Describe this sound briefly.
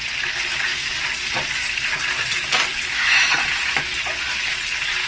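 Hot oil sizzling and bubbling in a frying pan used for deep-frying a whole chicken.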